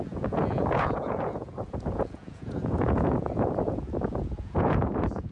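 Strong wind buffeting the microphone: loud, gusting noise that starts just after the beginning and swells and eases several times.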